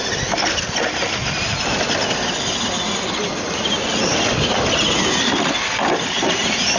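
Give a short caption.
Radio-controlled monster trucks racing on dirt, their motors and gears whining up and down as they speed up and slow.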